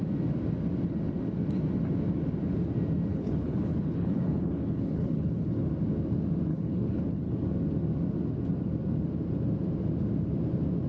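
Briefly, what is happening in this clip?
Boeing 737-700 on its takeoff roll into lift-off, heard from inside the cabin: its CFM56-7B turbofan engines at takeoff thrust make a loud, steady, low roar.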